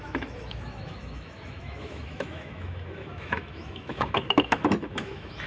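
Hand tools clicking and knocking on the plastic front panel and bolts of a car as the bumper is unbolted: a few scattered clicks, then a quick run of sharp clicks about four seconds in.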